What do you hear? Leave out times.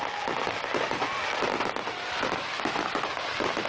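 Aerial fireworks display in a dense run: many rapid, overlapping bangs and crackles with no pause.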